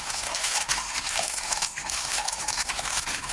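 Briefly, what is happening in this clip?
Steady, water-like trickling hiss made of dense fine crackles, with almost no low end.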